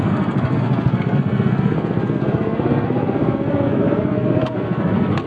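Go-kart engine running as the kart drives along the track, a steady, rapidly pulsing engine sound.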